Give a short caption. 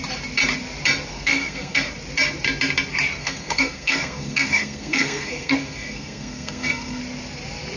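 Metal spatulas chopping and scraping a cabbage mixture on a hot steel griddle: quick, irregular clacks of metal on metal over a steady sizzle, with a low hum underneath.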